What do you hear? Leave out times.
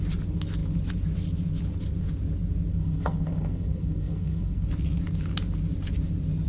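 Scattered small clicks and rustles of gloved hands handling a plastic dropper bottle and a glass test tube, over a steady low hum.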